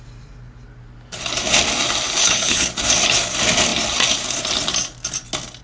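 Small metal charms rattling and clinking as they are shaken in a wooden bowl: a dense rattle of about three and a half seconds starting a little over a second in, then a few separate clinks.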